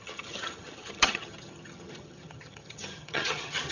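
A porcupine chewing and crunching food, with one sharp crack about a second in and a run of louder crunching near the end.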